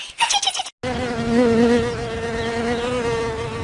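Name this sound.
insect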